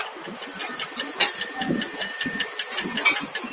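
An engine idling, with a rapid regular ticking of about five strokes a second.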